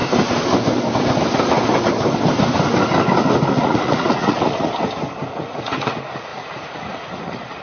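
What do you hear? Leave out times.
Tobu 1800 series electric train passing close by, its wheels clicking over rail joints and points.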